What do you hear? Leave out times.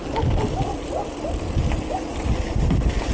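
Mountain bike rolling downhill on a gravel dirt track: a low rumble of tyres and wind on the microphone, with scattered knocks and rattles as the bike goes over bumps.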